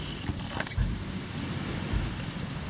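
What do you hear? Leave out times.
Small songbirds calling.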